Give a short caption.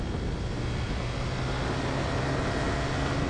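Onboard sound of a VT250 racing kart's engine at speed. The engine note climbs as the kart accelerates and drops back as it slows for corners, several times over.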